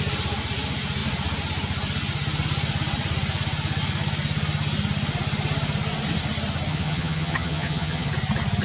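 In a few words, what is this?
engine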